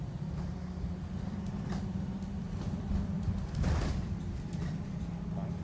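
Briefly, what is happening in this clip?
Interior drone of a moving 2018 Blue Bird Vision school bus: steady low engine hum and road noise as it drives along.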